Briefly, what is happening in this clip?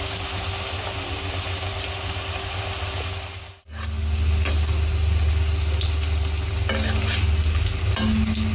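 Breaded vegetable cutlets deep-frying in hot oil in an iron kadai, a steady sizzle.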